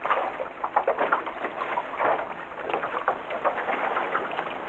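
Small waves slapping and lapping against the hull of a small boat, in irregular splashes.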